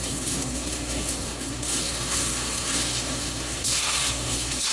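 Fried rice with shrimp and chicken sizzling steadily in a wok, with two short spatula scrapes against the pan near the end.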